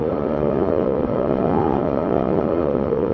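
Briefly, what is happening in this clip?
Wind howling.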